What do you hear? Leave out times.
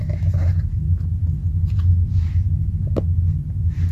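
Handling noise of a new smartphone and its cardboard packaging: irregular scratches, rustles and small clicks of fingers on glass, plastic and card, over a steady low hum.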